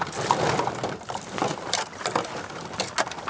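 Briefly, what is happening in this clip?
Hollow plastic duck decoys clattering and knocking together, with their anchor cords rustling and shallow water splashing around them as they are gathered and bundled by hand.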